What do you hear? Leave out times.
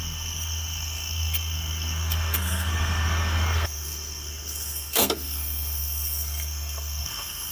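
Hand pop-rivet gun setting the pop rivets of a new hood latch.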